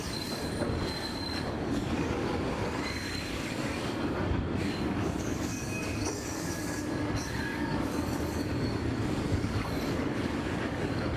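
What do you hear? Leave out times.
A freight train of tank wagons rolling past close by: a steady loud rumble and clatter of steel wheels on the rails, with short high-pitched wheel squeals breaking in again and again as the wagons take the curve.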